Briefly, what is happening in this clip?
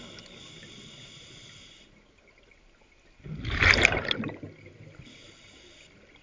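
A scuba diver breathing through a regulator: a quiet hiss on each inhale.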